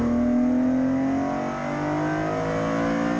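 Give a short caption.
A 1968 Porsche 911's air-cooled flat-six racing engine, heard from inside the cockpit at speed on track.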